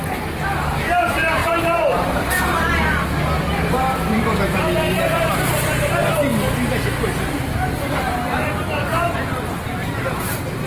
Chángshēng St, New Taipei City - SoundWalk, Traditional markets